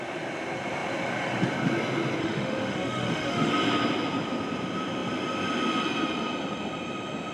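Merseyrail Class 777 electric multiple unit pulling into the platform and slowing past, its wheels rumbling on the rails under several steady high whining tones. It is loudest as the front of the train draws level, about one and a half to three and a half seconds in.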